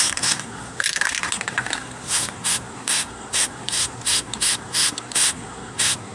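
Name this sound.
insect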